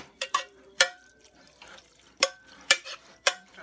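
A utensil stirring spaghetti in meat sauce in a pot, knocking against the pot about seven times in uneven strokes, each a sharp clink with a short ring, over a soft wet stirring of the noodles.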